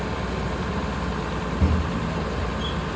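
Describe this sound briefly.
Heavy diesel truck engines running at low speed among passing road traffic, a steady rumble with a few brief knocks.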